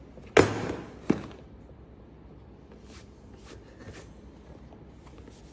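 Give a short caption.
Cardboard blind box set down on a wooden tabletop.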